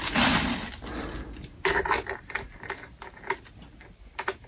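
Plastic bag crinkling as it is pulled off a handheld steam cleaner, then a scattering of faint, short plastic clicks and taps as a part is fitted onto the top of the unit.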